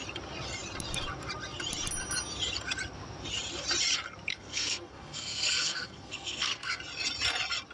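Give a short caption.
MN99s 1/12-scale RC crawler driving through a shallow stream: its small electric motor and gears whining under water splashing around the wheels.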